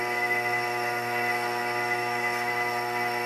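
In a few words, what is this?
brad nailer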